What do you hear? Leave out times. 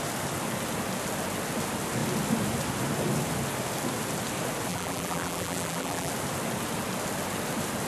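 Steady rain falling, an even hiss of drops.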